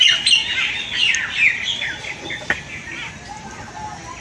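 Small birds chirping: a quick run of short, falling chirps in the first half that thins out, with one sharp knock a little past halfway.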